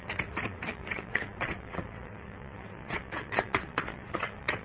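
A deck of tarot cards being shuffled in the hands: a run of quick, irregular card snaps and flicks, several a second, with a short lull a little past halfway.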